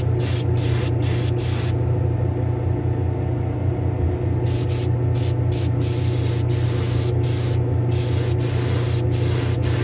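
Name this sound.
airbrush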